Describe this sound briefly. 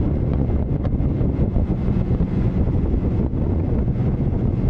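Motorcycle engine running steadily under way, with heavy wind noise on the microphone.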